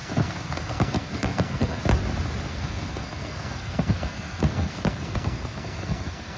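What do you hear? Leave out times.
Aerial fireworks bursting: many sharp bangs at irregular intervals, some in quick clusters, over a continuous rumble.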